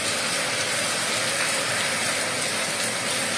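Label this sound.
rain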